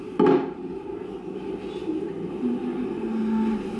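A single sharp knock about half a second in, with a brief ring: a cup knocking against the top of a coffee table.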